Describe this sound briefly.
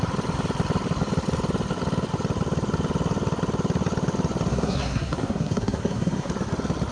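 Motorcycle engine running under way, a steady pulsing drone.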